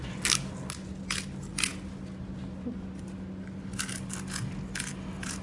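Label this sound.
pepper mill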